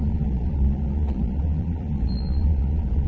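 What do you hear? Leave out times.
A steady low rumble.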